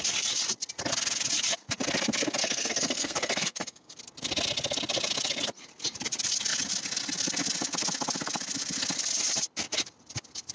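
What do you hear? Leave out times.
Sandpaper rubbing by hand along the grooves of a knotty wooden cabinet door panel.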